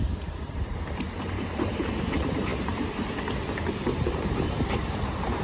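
Road traffic driving across a railroad grade crossing: a steady low rumble of car engines and tyres, with a few faint clicks.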